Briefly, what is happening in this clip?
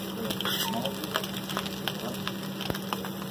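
Cooked ham slices sizzling on a hot flat-top steel griddle while the cheese on top melts: a steady frying crackle with scattered small pops.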